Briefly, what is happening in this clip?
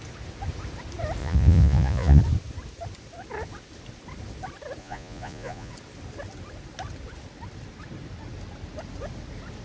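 Crested francolins pecking seed off a log: a steady scatter of short, soft ticks and chirps.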